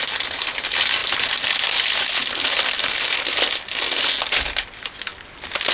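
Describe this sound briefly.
Potato-chip bag crinkling as a hand reaches in and pulls out chips, with crunching of ridged potato chips.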